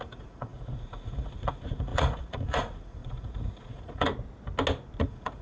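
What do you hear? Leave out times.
Irregular clicks, taps and knocks of a car video entertainment unit's plastic housing and metal parts being handled and set down on a wooden table during reassembly.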